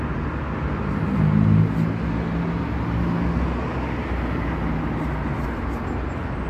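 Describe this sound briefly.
Steady low rumble of a motor vehicle's engine.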